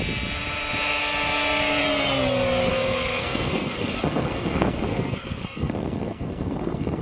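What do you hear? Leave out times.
2007 Arctic Cat F6 Sno Pro snowmobile's two-stroke twin engine passing close at speed.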